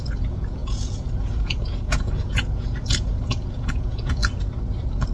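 A person chewing a crinkle-cut french fry up close: faint, irregular crunches and mouth clicks over a low steady hum.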